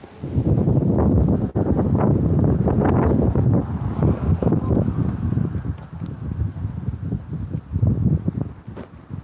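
Wind buffeting the phone's microphone in uneven gusts, loudest in the first half and again briefly near the end.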